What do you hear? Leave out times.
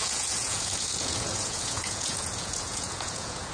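Crackling-fire and rain ambience.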